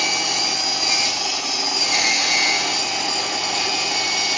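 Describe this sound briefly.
DeWalt compound miter saw cutting through 2-inch metal bar stock.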